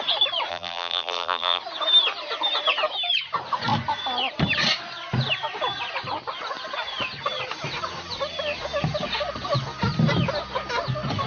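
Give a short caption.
A backyard flock of Bangkok, Pelung and kampung chickens clucking, with many short, high peeps that fall in pitch, repeating all through.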